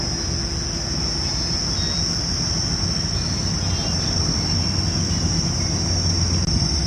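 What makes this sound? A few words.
insect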